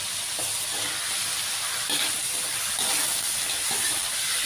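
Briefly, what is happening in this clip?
Chicken pieces sizzling in hot oil in a metal wok, with a metal spatula scraping and clinking against the wok as they are stirred.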